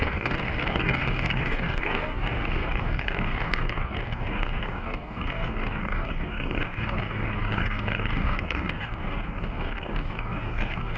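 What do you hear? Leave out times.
Motorcycle on the move: wind rushing over the microphone.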